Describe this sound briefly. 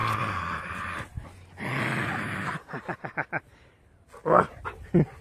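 Heavy breathing.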